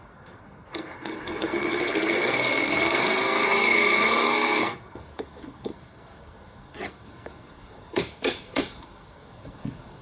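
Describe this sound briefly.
Model A Ford electric motor horn sounding on the bench as it is adjusted.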